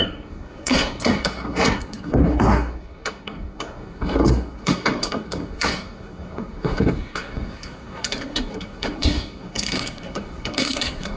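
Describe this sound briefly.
Hand ratchet wrench clicking in short quick runs as the bolts on a steel hitch bracket are turned.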